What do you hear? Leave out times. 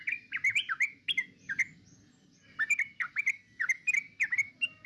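Yellow-vented bulbul singing: a fast, bubbling chatter of notes in long runs, broken by a couple of short pauses.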